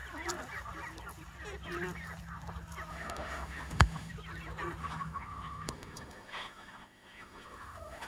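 A flock of hens clucking and calling softly as they forage, many short overlapping calls. A single sharp click about three and a half seconds in.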